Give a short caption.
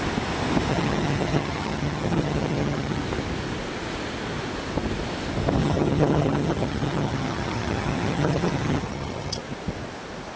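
Ocean surf breaking and whitewater rushing, with wind buffeting the microphone.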